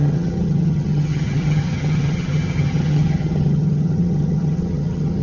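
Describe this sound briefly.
Torqstorm-supercharged V8 of a RAM R/T pickup running at cruising speed, a steady engine drone whose pitch steps up and down a few times as engine speed changes.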